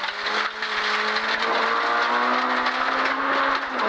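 Oettinger 16-valve four-cylinder engine of a VW Golf 16S rally car, heard from inside the cabin, running hard in one gear with its pitch slowly climbing, then dropping near the end as the revs fall. Gravel and tyre noise hiss underneath.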